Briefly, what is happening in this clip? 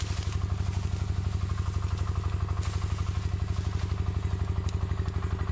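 Small petrol engine of a machine running steadily and loud, with a fast even beat, and a few faint clicks and rustles over it.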